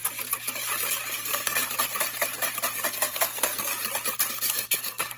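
Wire balloon whisk beating a thin liquid batter of egg white, milk, oil and sugar in a plastic mixing bowl: a fast, steady clatter of the wires striking the bowl and sloshing through the liquid, dissolving the sugar. It stops abruptly near the end.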